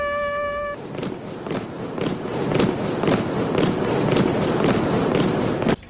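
A held trumpet note ends about half a second in, followed by the steady footfalls of a marching column of sailors on a paved road, growing louder as they approach.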